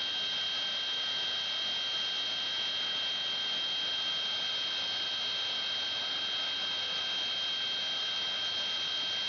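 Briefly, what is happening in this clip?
Boeing 737-200's Pratt & Whitney JT8D jet engines idling on the ground: a steady rush with a strong, steady high-pitched whine over it, neither rising nor falling.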